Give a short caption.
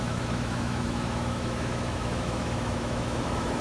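Cessna 172's piston engine and propeller droning steadily in level flight, heard from inside the cabin.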